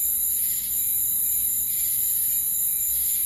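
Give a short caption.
Insect chorus of crickets: a steady, high-pitched trill with a regular, evenly repeating chirp pulsing over it.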